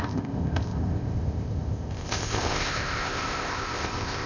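A thick ribeye steak laid onto a hot flattop griddle in melted beef tallow and starting to sizzle: the first two seconds are quiet with a few faint ticks, then about two seconds in a sharp tick as the meat goes down and a steady searing hiss sets in.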